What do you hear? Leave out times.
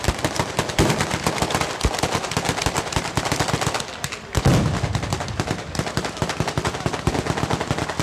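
Batteria sanseverese: long chains of firecrackers laid on the ground going off in a dense, unbroken rattle of rapid bangs.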